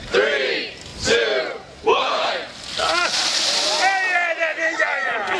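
Ice water sloshing and splashing out of large plastic cooler buckets onto two people, the splash loudest for about a second midway. Around it, people yell and whoop in short, repeated shouts.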